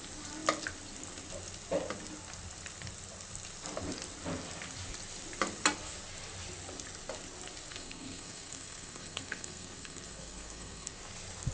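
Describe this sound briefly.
Oil sizzling steadily as poha-and-potato rolls deep-fry in a kadhai. A perforated steel slotted spoon turning the rolls makes a few light clicks against the pan.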